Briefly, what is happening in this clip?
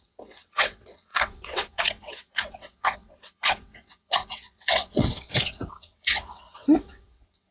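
Close-up crunching and chewing of crisp Hmong egg rolls: scattered sharp crackles.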